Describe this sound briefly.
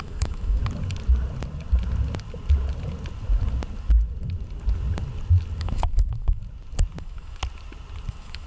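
Muffled underwater sound through a camera's waterproof housing: an uneven low rumbling and thumping of water against the housing, with scattered faint clicks.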